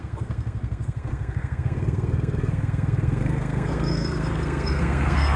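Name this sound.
motorcycle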